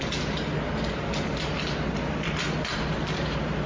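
Scattered light clicks and creaks from wooden snap mouse traps being handled and set by hand: the wire staple and spring-loaded bar being worked, with small taps of the trap bases on the table.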